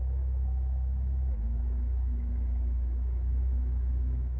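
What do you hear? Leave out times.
Skid steer engine running with a hydraulic Harley power box rake.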